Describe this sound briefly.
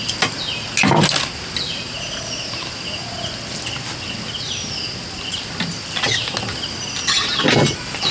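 Scattered knocks and clatter of long metal skewers and a whole roasted goat being handled on a wooden chopping block.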